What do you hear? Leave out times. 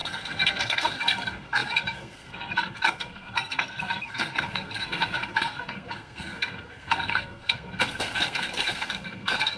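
John Deere 348 square baler with its #42 pan kicker (ejector) running while baling: a steady mechanical clatter and rattle with rapid irregular knocks, over a tractor engine.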